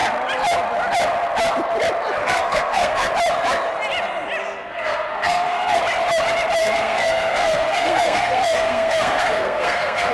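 Dogs barking rapidly, many sharp barks a second with hardly a break, over a steady high tone that runs on underneath.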